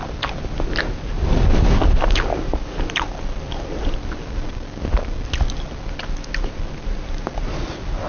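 Scattered crunching, clicking and rustling, close up, from small objects being handled.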